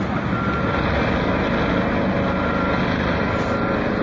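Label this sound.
construction machine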